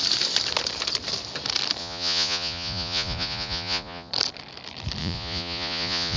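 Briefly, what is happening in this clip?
Dry leaves, twigs and vines crackling and crunching as someone pushes through brush on foot.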